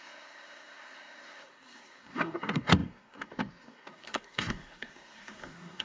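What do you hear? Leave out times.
Shallow stream water rushing and splashing around feet in the water, thinning out and fading away. Later, a run of sharp knocks and bumps.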